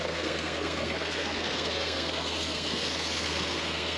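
Concrete-pouring machinery running during a footer pour: a steady, unbroken engine drone with a constant low hum and a noisy rush over it.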